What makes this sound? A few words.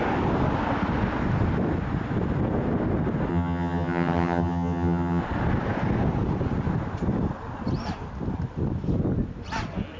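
wind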